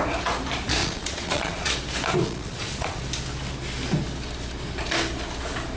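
Scattered small knocks and clicks of objects being handled and set down on a desk, such as a glue stick and papers, over a low steady room hum, with a brief voice sound or two.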